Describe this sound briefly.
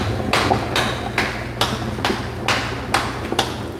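Tortilla dough being patted flat between the palms.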